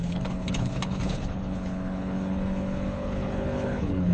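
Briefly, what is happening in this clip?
Cabin sound of a Volvo rally car at speed on gravel: the engine runs hard at a held pitch that steps down and back up several times with gear changes. Loose stones crackle and rattle against the underbody throughout.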